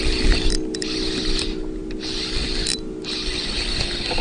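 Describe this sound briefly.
Fishing reel being cranked and handled.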